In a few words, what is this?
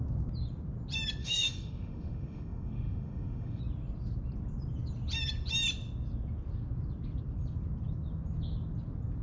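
blue jay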